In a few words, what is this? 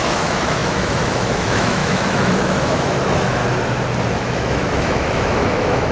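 wind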